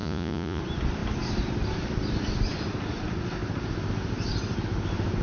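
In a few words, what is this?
train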